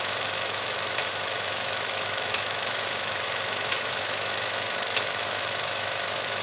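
Vintage film projector running: a steady mechanical whir and clatter, with a sharper click about every second and a quarter.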